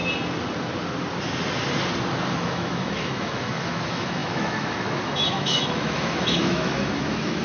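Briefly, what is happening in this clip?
Steady street traffic noise with indistinct voices in the background.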